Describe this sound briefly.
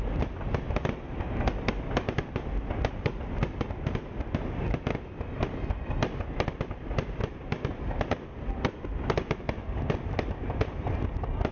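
Aerial fireworks display: a dense barrage of shell bursts and crackling, bang after bang, too many to count, with no break.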